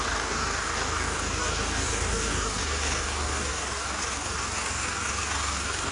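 Ford 3600 tractor's three-cylinder engine running steadily with a deep low rumble as the tractor moves off.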